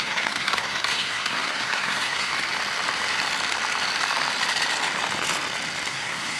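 Several battery-powered Trackmaster toy trains running on plastic track: a steady whirr of small geared motors with wheels rattling on the rails.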